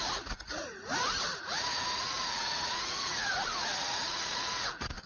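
FPV quadcopter's brushless motors and propellers whining loudly, heard from on board the drone. The pitch rises and falls with the throttle, dips sharply about half a second in, and drops away almost to nothing near the end as the throttle is cut.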